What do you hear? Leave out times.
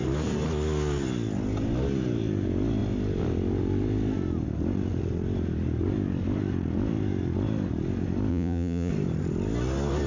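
Dirt bike engine heard up close from the bike, revving hard with the pitch rising and falling again and again as the throttle is worked over the track.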